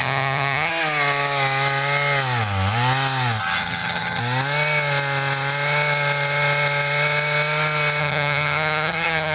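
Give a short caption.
A Stihl MS 881 Magnum, a big 121.6 cc two-stroke chainsaw being broken in, runs at high revs cutting through a large log, its pitch wavering as the chain bites.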